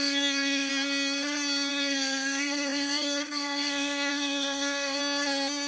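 10-inch Hi Tech Diamond lapidary saw with a thin sintered diamond blade cutting through a septarian nodule (lightning stone): a steady motor whine whose pitch sags slightly a couple of times as the stone is pushed into the blade.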